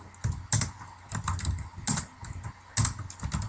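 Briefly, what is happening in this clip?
Computer keyboard typing.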